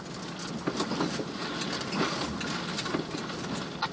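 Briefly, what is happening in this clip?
Off-road Jeep crawling over rock, heard from inside the cabin: the engine runs low and steady under irregular sharp rattles and clinks, about a dozen of them, from loose things inside shaking over the bumps.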